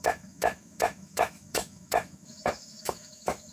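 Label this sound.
chopping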